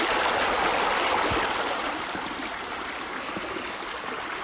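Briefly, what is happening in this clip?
Steady rushing splash of pool water features: fountain jets and bubblers falling into the water.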